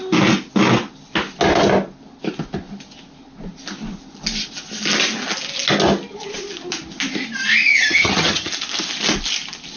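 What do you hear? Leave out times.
A cardboard box being opened by hand.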